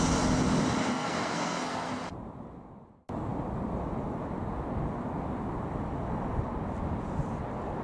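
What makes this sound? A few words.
diesel train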